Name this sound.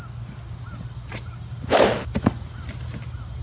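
crow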